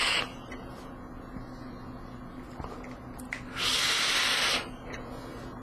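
Two short bursts of airy hiss about four seconds apart: a draw through a rebuildable dripping atomizer on a vape mod firing a 0.6-ohm coil at 60 watts, then the vapour breathed out.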